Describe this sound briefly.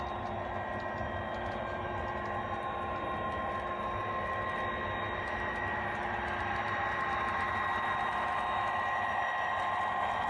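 HO-scale Santa Fe GP35 model's TCS WOW sound decoder playing a running EMD diesel engine through its small speakers.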